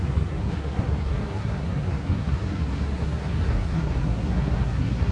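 Steady wind rumbling on the microphone, a low rumble with an even hiss over it.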